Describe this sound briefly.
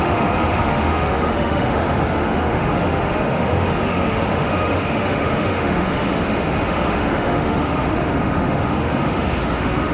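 Jet airliner engines running with a steady roar and a thin whine.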